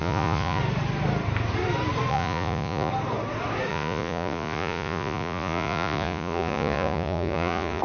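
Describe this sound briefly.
A motor vehicle engine running steadily, its low hum shifting in level, under background voices.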